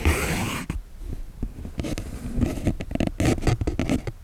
Sound effects > Objects / House appliances
Subject : A recording made for Friction series of dare, Dare2025-10 "Cardboard / Paper". Hardware : Zoom H5 XY. Flimsy recording setup on pillow or something. Weather : Processing : Trimmed in Audacity probably some slicing. Normalised.